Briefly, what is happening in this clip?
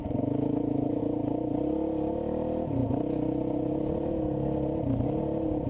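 Honda CRF450X dirt bike's single-cylinder four-stroke engine running on the trail, revs rising and falling with the throttle, sounding muffled.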